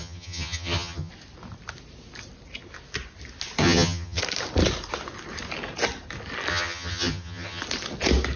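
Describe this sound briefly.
Slime being peeled and squished by hand in a glass dish. There are rustling tearing sounds.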